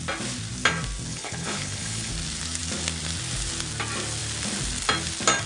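Diced onions sizzling in oil on a hot Blackstone steel griddle, with several short scrapes as a metal spatula pushes and turns them on the cooktop.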